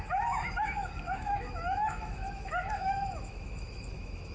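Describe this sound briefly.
A pack of coyotes howling and yipping in chorus.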